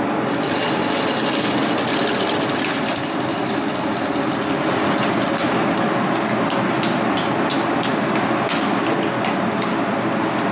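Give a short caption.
Fish patties frying in a pan of oil.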